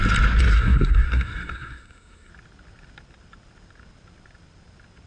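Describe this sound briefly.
DJI Phantom quadcopter coming down into long grass.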